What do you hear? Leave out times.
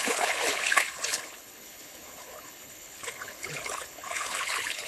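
Water being splashed and poured over an animal being bathed, coming in several bursts of splashing and trickling with short pauses between.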